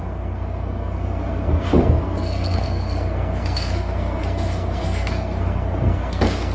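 A couple of knocks about two seconds in as the plastic door panel is handled on the bench, then an aerosol can of vinyl spray paint hissing in short, intermittent bursts.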